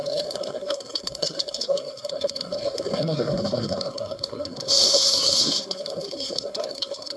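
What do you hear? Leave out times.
A scuba diver breathing through a regulator underwater: a short hiss on each inhale.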